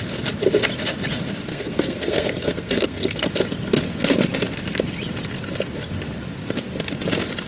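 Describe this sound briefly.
A chipmunk rummaging among peanuts in the shell.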